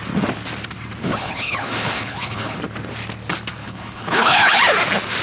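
Tent door zipper being pulled open from inside in several pulls, the longest and loudest about four and a half seconds in, with the nylon tent fabric rustling.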